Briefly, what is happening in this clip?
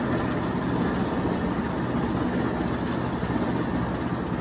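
Troy-Bilt Bronco automatic riding lawn mower's engine running steadily at an even speed while mowing and shredding leaves.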